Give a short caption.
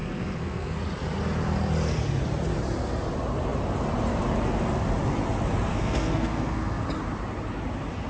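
Steady road traffic noise with a low rumble.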